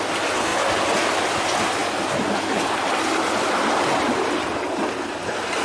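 Steady rushing noise of wind and water, even throughout with no clear engine hum.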